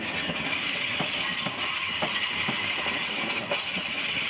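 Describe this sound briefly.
Southern Class 377 Electrostar electric multiple unit approaching over curved track, its wheels squealing high-pitched with clicks over the rail joints and points.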